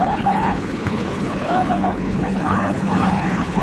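Soccer players shouting short calls to each other across the pitch, several raised voices coming one after another, over a steady low hum.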